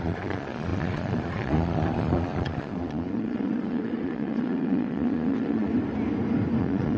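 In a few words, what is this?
wind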